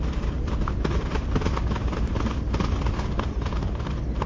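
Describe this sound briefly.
Spinning fishing reel being cranked to retrieve a lure, a rapid irregular clicking over a steady low rumble.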